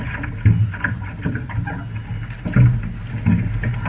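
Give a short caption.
OK Dinghy sailing under way: uneven rumbling wind and water noise on the boat-mounted microphone, with irregular knocks and slaps from the hull and rigging.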